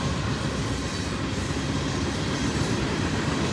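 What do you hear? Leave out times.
Loaded freight cars of a Union Pacific rock train rolling past at speed, a steady heavy noise of steel wheels on rail.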